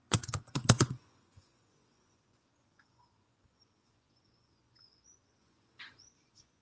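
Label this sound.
keyboard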